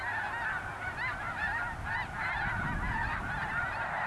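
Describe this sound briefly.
A huge flock of snow geese calling all at once: a dense, continuous chorus of overlapping high honks.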